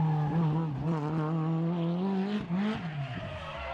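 Open-cockpit sports prototype race car engine pulling hard at high revs through a hairpin. Near three seconds there is a quick jump and drop in pitch, as at a gear change, and then the note fades as the car moves away.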